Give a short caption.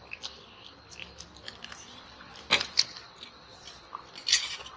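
Children chewing and biting fried chicken and spicy instant noodles, heard as irregular wet mouth smacks and sharp clicks, with a few louder smacks scattered through.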